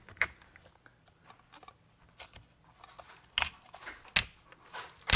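A kitchen knife splitting a spiny lobster: about half a dozen sharp cracks and clicks of the shell, spread out with pauses between them.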